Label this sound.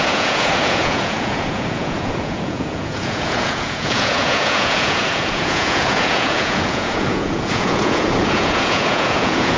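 ocean waves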